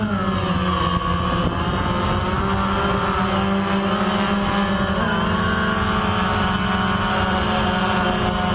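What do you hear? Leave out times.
DJI Phantom quadcopter's four motors and propellers buzzing loudly, heard from the camera mounted on the drone.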